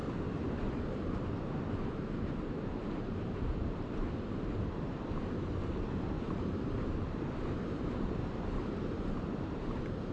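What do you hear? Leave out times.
Steady wind buffeting the microphone with the wash of the sea beneath it, a constant rumbling roar that flutters in level.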